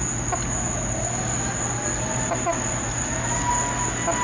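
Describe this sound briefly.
Free-ranging chickens calling and clucking.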